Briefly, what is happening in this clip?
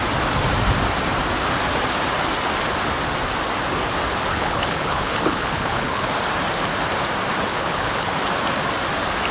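Heavy tropical downpour, a steady hiss of rain on the road, roofs and ground.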